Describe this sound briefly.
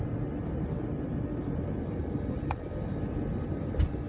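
Airbus A320's jet engines running at taxi power, heard inside the cabin over the wing: a steady hum and rumble.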